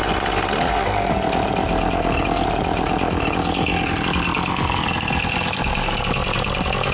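Husqvarna brushcutter's two-stroke engine revving up as the throttle is opened, then running at high speed.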